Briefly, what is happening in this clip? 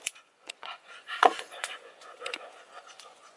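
Close-up eating sounds: scattered small clicks and smacks of chewing and of fingers picking and peeling a piece of fruit.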